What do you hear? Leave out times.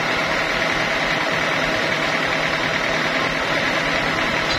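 Band sawmill running steadily, a constant mechanical drone with a faint high tone and no change in level.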